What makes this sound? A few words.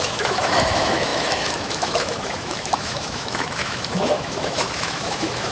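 water lapping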